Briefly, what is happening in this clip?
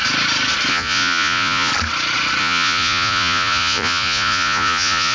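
KTM 400 EXC enduro motorcycle's four-stroke single-cylinder engine running under load on a rough trail, revs rising and falling with throttle, with occasional knocks from the bike over the rough ground.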